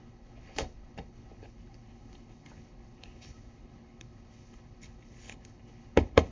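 Hands handling trading cards and clear plastic card holders, with a sharp tap about a second in, faint ticks and rustling, and two sharp taps close together near the end as a holder knocks on the table. A faint steady hum runs underneath.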